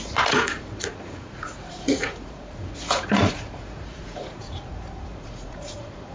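Packaging being handled while a microphone's cardboard box is unboxed: a few sharp scrapes and taps, the loudest about half a second in and just before three and a half seconds in, then only faint rustling.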